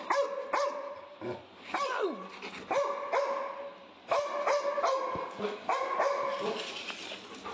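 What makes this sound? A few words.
dog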